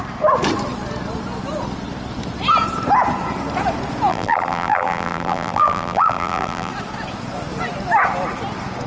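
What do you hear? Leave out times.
A dog barking on and off, mixed with people's voices calling out, and a few sharp knocks.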